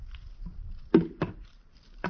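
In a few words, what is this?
footsteps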